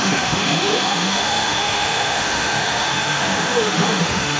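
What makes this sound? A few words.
CNC router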